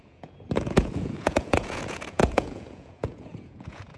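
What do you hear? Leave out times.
Aerial fireworks going off in quick succession: volleys of sharp bangs from shells breaking overhead, with the crackling of glittering stars between them.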